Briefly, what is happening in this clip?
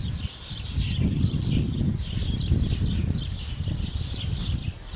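Birds chirping: a dense, continuous run of short high chirps.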